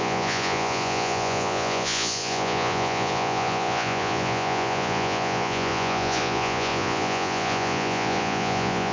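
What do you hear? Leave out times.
Factory machinery running steadily: a constant mechanical din with a low hum and a few faint knocks.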